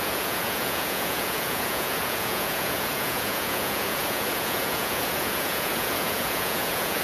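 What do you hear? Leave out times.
Heavy rain falling steadily, a dense even hiss with no sudden sounds.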